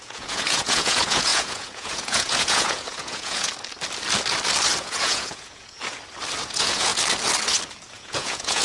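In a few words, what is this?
leaves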